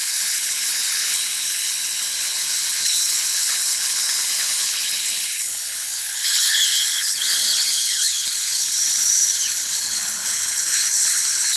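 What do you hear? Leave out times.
Surgical suction tip hissing steadily in the mouth while a dental implant handpiece whines as it drills the implant site in the upper jaw.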